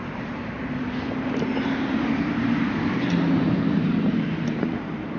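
A road vehicle passing by: its engine hum and road noise swell to a peak about three and a half seconds in, then fade. A few faint clicks are mixed in.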